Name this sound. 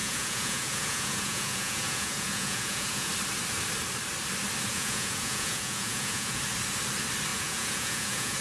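steam locomotive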